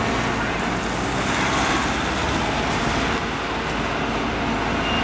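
Bronto Skylift F32 RL aerial ladder platform's truck engine running steadily with a low rumble, powering the raised boom. A rapid high beeping starts near the end.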